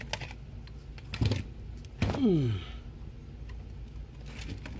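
Scattered clicks and knocks of a camera being handled and set down, over a steady low hum, with a short falling tone just after the loudest knock about two seconds in.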